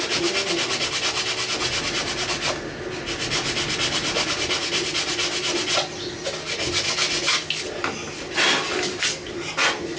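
A very coarse sanding file rubbed quickly back and forth on a 3D-printed ABS plastic part, smoothing down a welded crack repair. The even rasping strokes run for about six seconds, then give way to a few separate, sharper scrapes.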